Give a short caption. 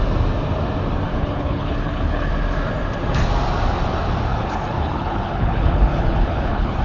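Film soundtrack ambience of a burning wasteland: a dense, steady low rumble with a windy hiss over it and a few faint held tones drifting through.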